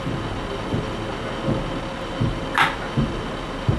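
A single sharp click about three-quarters of the way in, over faint steady hiss with a few soft low thumps.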